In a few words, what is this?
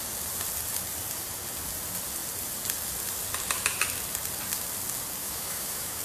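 sizzle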